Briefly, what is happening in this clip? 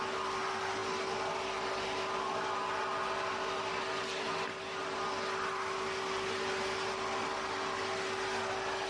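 Canister vacuum cleaner running steadily, a constant rushing noise with a steady motor hum.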